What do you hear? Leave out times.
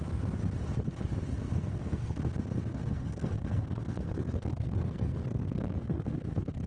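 Honda Cub 125 cc air-cooled single-cylinder motorcycle engine and exhaust running steadily while riding along.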